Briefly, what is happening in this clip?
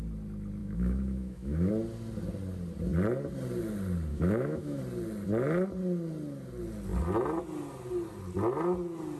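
2021 Lexus IS 350 F Sport's 3.5-litre V6, blipped up from idle about a dozen times through a Kinney's Street Demon performance exhaust with quad tips. Each rev rises sharply and falls back.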